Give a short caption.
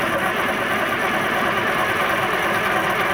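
The diesel engine of an older John Deere scraper cranking steadily on its starter without firing, a sign that fuel is not reaching the injection pump's supply line.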